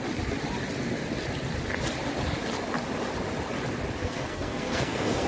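Steady rush of sea surf and wind, with wind buffeting the microphone and a few faint ticks.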